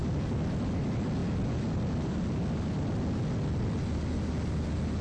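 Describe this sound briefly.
Steady drone of an aircraft's engine and airflow, heard from on board, with a constant low hum.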